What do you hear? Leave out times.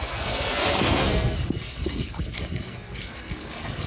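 Small waves lapping and washing up on a sandy shore, with wind buffeting the microphone.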